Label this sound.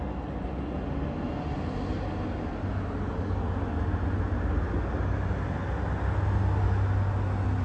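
engine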